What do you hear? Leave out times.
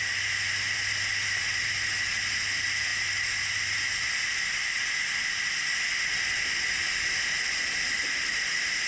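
Brass manual pressure-relief valve on a pressurised solar water-heater tank held open by its lever, venting the tank's pressure in a loud, steady hiss.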